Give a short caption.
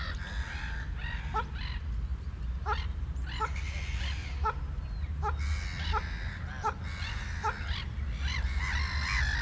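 A flock of birds calling noisily, many harsh honking and cawing calls overlapping, with sharp clicks among them over a steady low rumble.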